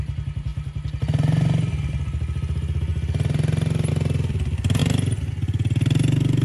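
Yamaha TT-R110's small air-cooled four-stroke single-cylinder engine idling, then revved up about a second in as the bike pulls away, and held under throttle, with a brief dip in revs near the end.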